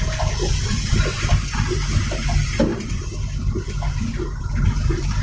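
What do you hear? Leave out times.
Trailer truck's diesel engine running, heard from inside the cab.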